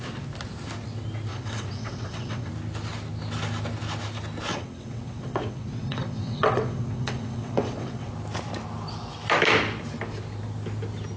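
Paint cans and a gravity-feed spray gun's cup handled on a workbench while clear coat is mixed into the cup: a few light knocks and one loud clatter about nine and a half seconds in, over a steady low hum.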